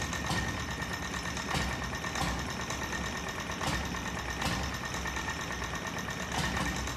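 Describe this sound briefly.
1923 Petter M 'Little Pet' 1.5 hp stationary engine being hand-cranked: a few clicks.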